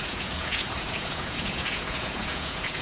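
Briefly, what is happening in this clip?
Steady rain falling on wet paving: an even hiss dotted with the small ticks of individual drops.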